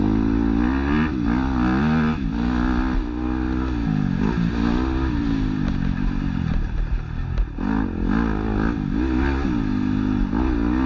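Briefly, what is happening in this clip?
Motocross bike engine heard close up from an onboard camera on the bike, revving hard and falling back over and over as the rider accelerates out of turns, shifts and shuts off into corners.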